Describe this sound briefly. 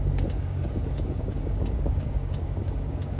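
Cabin sound of a 2020 Jeep Grand Cherokee SRT: a steady low hum from the running SUV.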